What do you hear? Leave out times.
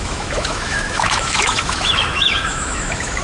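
Several short splashes of water as an eel net is lifted out of a river, over a steady stream hiss, with scattered short high chirps.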